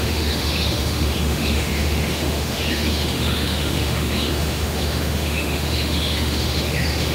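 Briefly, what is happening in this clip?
Many small birds chirping and twittering throughout, over a steady low hum.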